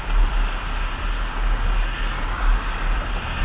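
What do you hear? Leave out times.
Wind gusting on the microphone as a low rumble, over a steady rolling hiss of wheels on asphalt and traffic on the road alongside.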